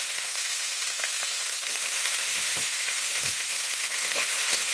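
Carrot strips and cut green beans sizzling in hot mustard oil in a metal kadai. A metal spatula stirs them, with scattered light scrapes and ticks against the pan.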